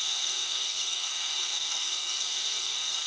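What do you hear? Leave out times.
Milling machine spindle running with a small disc cutter gouging gear teeth into an acetal blank: a steady high whine made of many tones.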